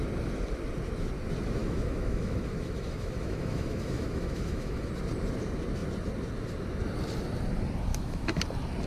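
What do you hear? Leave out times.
Steady low outdoor rumble.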